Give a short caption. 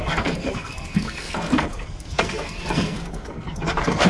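Lake water slapping against the hull of a small fishing boat, heard as irregular knocks over a steady rumble of wind on the microphone.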